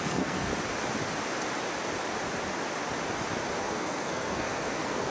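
Steady wind hiss in the trees, even throughout, with no gusts or distinct events.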